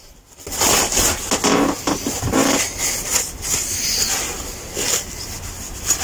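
Crumpled paper shop towel crinkling and rubbing over a steel Damascus knife blade as it is wiped clean before acid etching. An irregular run of rustles and scrapes starts about half a second in.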